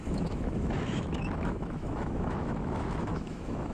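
Wind rushing over the microphone of a cyclist's camera at race speed: a loud, steady roar heaviest in the bass.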